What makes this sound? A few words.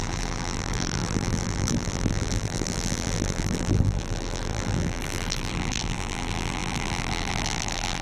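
garbage truck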